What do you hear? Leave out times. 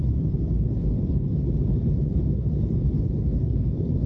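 Steady cabin noise inside an Airbus A321neo airliner in flight: a low, even rumble of the engines and airflow, with a faint steady whine above it.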